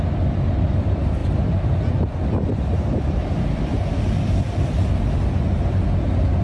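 Steady road traffic noise from cars and buses passing on a busy city street, with a heavy low rumble.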